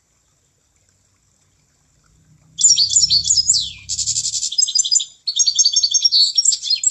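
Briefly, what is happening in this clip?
Emprit (munia) singing.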